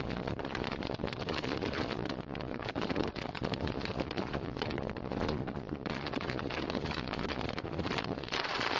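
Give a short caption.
Wind rushing over the microphone of a selfie-stick camera in paraglider flight, rising and falling in gusts.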